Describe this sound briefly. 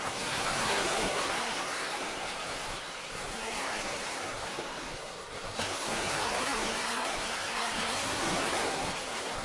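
Ocean waves breaking on the shore and washing back.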